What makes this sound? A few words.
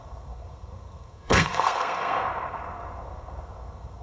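revolver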